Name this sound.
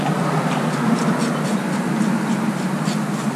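knife scraping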